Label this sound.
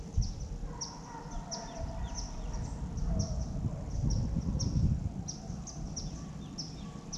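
animal calls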